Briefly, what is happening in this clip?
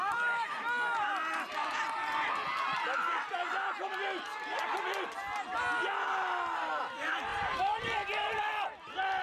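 Several voices shouting encouragement and calls to tug-of-war pullers, overlapping and continuous, with crowd cheering.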